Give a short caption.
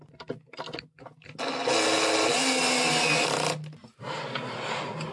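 Makita 14.4 V cordless drill-driver running in short bursts as it drives screws into an end-stop bracket on a wooden frame.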